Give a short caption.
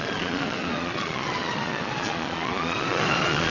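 Emergency vehicle siren wailing in a slow rise and fall, over street traffic.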